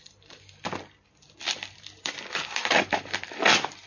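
Black plastic and bubble-wrap packaging crinkling as it is handled and cut open with scissors. Little happens for the first second and a half, then comes a run of irregular crackles, loudest near the end.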